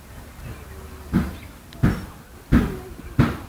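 A horse's hooves thudding on the sand arena footing at a trot. There are four dull beats in a steady rhythm of about one and a half a second, starting about a second in and getting louder as the horse comes closer.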